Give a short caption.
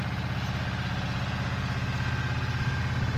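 Pasquali 425 compact tractor's engine running steadily under load while it pulls a two-furrow mouldboard plough through garden soil, with a steady high whine over the engine note.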